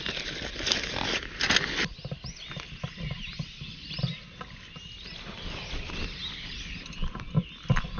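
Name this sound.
tent fabric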